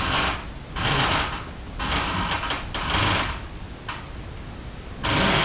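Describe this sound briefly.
Rope running through the pulleys of a homemade block-and-tackle as it is hauled hand over hand, lifting a wooden trapeze rack loaded with bicycles toward the ceiling.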